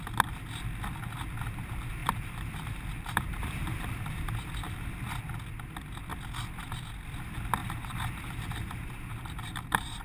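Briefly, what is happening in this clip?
Steady airflow rushing over a GoPro camera mounted on a gliding ParkZone Radian RC plane.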